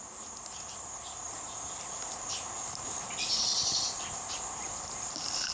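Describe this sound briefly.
Insects chirring in one steady high-pitched tone, with scattered small clicks.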